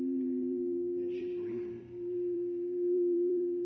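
Crystal singing bowls played with mallets, two bowls sounding steady, pure ringing tones together. About halfway, the lower tone drops away and the higher one carries on, louder.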